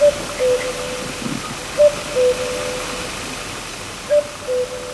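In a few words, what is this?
call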